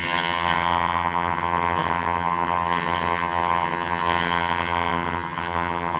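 Steady noise of an indoor ice rink with players skating, and a few faint knocks from sticks and pucks.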